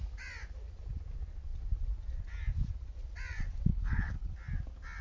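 Crows cawing: about seven short caws, spaced about a second apart, closer together toward the end.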